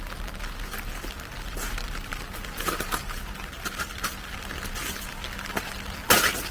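Footsteps on wet ground in light rain: faint scattered ticks and scuffs, with one louder scuff near the end.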